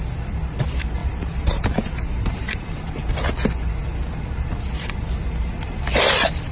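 Vinyl LP sleeves being flipped through by hand in a record bin: light taps and clicks of cardboard and plastic sleeves knocking together, with one louder, short rustle about five and a half seconds in, over a low steady rumble.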